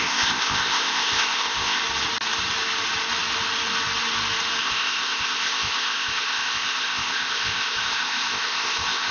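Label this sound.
blender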